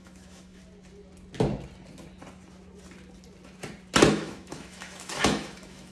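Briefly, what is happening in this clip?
A knife slitting packing tape and a cardboard box being torn open.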